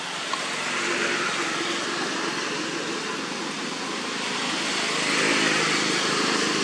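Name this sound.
vehicle engine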